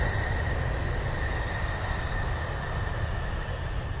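Twin-engine jet airliner's engines at takeoff thrust during the takeoff roll and lift-off: a heavy, steady rumble with a thin high whine that slowly drops in pitch.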